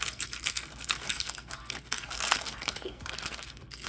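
Foil wrapper of a Pokémon Crown Zenith booster pack being crinkled and torn open by hand, a rapid, irregular crackle.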